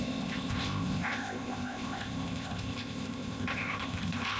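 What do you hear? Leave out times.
A steady low hum with faint voices in the background, and a few soft knocks and rustles.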